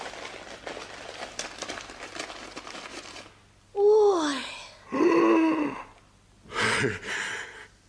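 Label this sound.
paper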